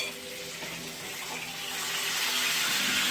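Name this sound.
frying fish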